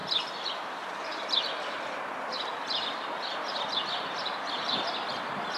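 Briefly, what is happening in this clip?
Small city songbirds chirping.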